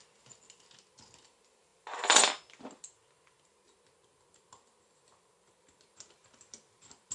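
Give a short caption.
Metal keys and brass lock cylinders being handled: scattered light metal clicks and clinks.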